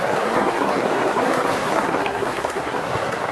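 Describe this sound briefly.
Steady rushing wind noise on the microphone over the low, even hum of a side-by-side UTV's engine running.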